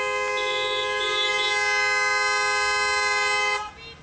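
Car horn held down in one long, steady blast of two tones sounding together, cutting off suddenly near the end.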